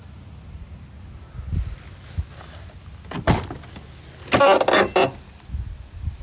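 An old Cadillac hearse's car door being opened: a sharp latch click about three seconds in, then a short rattling scrape as the door swings open, with a few soft thumps around it.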